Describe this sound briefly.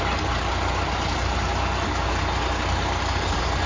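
Fire department aerial ladder truck's diesel engine running as it maneuvers at low speed, its pitch rising and falling, with a hiss of air brakes.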